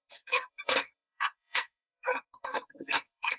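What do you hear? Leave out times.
Steel parts clinking and knocking: a long threaded steel axle and a welded steel hub set down and fitted together on a steel workbench. About a dozen sharp metal knocks at an irregular pace.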